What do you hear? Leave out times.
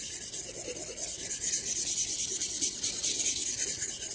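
Steel blade of a Deba knife being rubbed back and forth on a Shapton Glass whetstone, a steady gritty scraping while the cutting edge is ground toward a burr.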